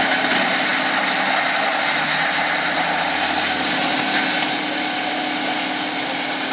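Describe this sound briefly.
Fire engines running steadily at the scene, a constant engine hum with a fixed pitch. Scattered knocks and rubs of handling noise come from a hand over the phone's microphone.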